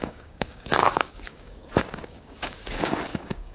Walter-von-Selve-Straße, Hameln, Germany WALKING ON THE SNOW (In between Trees in The Small Wood) - WALKING ON THE SNOW (In between Trees in The Small Wood)
In February 2021, when it was enough of snow (after many days of snowing), it was a nice sunny winter day and I made this recording in the smaller wood in between trees close to the Weser river. The atmosphere was very calm and not so many other sounds were present at the moment. I recorded the walking through this small wood in between trees.
Zoom H3-VR Ambisonics Microphone